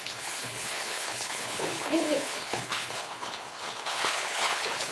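Hands rubbing and brushing across a tabletop, a run of short scratchy strokes.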